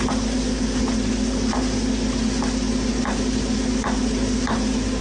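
Kitchen knife slicing a zucchini into rounds on a wooden cutting board: a short sharp knock each time the blade meets the board, about seven in all at an uneven pace, over a steady hum.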